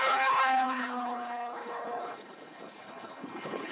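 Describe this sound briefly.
Heavy lorries driving past one after another, diesel engines and tyre noise swelling and fading.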